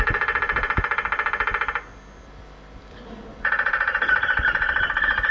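Recorded bird sounds played over a loudspeaker: a woodpecker's drumming roll of rapid, evenly spaced strokes that stops about two seconds in. After a short pause, a second fast pulsed run starts about three and a half seconds in.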